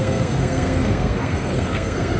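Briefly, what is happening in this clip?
Woodmaster three-head CNC mortising machine running.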